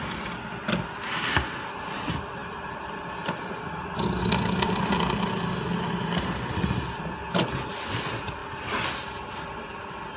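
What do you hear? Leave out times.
Bench drill press running steadily, its 5 mm bit boring through a recycled softwood shelf board in two louder stretches. A few sharp knocks come between them as the board is shifted on the table.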